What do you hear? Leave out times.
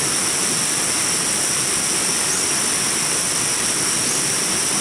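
Steady outdoor ambience: a constant high insect chorus over an even rushing noise, with no change through the stretch.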